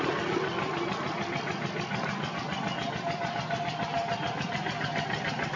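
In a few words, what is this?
engine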